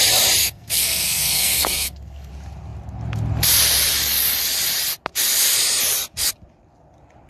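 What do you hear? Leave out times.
Aerosol mass airflow sensor cleaner sprayed in repeated bursts into a removed mass airflow sensor. A few short squirts come first.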